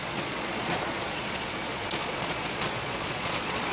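Continuous rain falling: an even hiss with scattered drops ticking.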